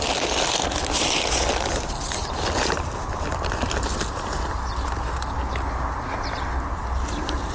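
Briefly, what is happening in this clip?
Plastic rustling and crinkling as a sack of potting soil and a potted seedling are handled. The sound comes in spells.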